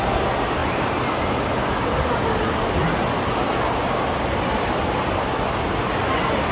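Steady rush of running and spraying water from water-park play features, with faint children's voices mixed in.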